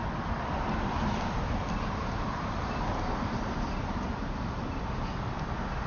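Steady low rumble of wind on the microphone and road noise from a moving bicycle.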